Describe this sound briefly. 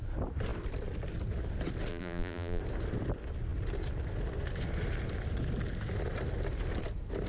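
Mountain bike descending a dirt trail: wind buffeting the microphone over tyres rolling on dirt, with constant rattles and knocks from the bike over bumps.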